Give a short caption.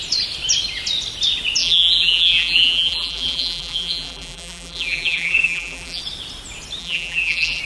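Songbirds singing: fast, twittering phrases of high notes, one after another, with short pauses between phrases.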